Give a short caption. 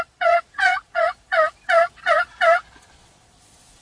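Wild turkey yelping.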